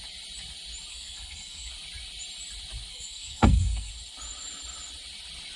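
A single sharp knock about two-thirds of the way in, over a low rumble, with faint high chirps in the background.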